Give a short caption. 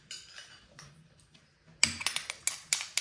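Kitchenware clinking during food preparation: a few soft knocks.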